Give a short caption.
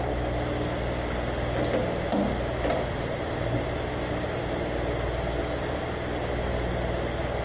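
Steady low machine hum in a workshop.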